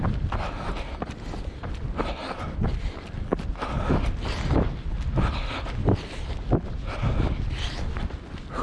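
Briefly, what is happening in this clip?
A runner's footsteps on grass and a dirt path at a steady jogging pace, with a constant low wind rumble on the microphone.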